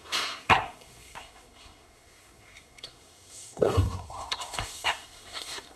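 Scattered handling sounds at a scroll saw that is not running, as the blade is handled and set: a sharp click about half a second in, a few faint ticks, then a cluster of knocks and rustles in the second half.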